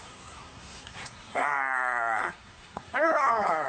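A man growling and snarling like a monster: two loud growls, the first about halfway in and the second, falling in pitch, near the end.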